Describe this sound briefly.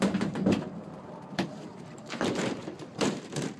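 A run of sharp plastic knocks and clacks from a portable toilet's door and latch being handled and shut.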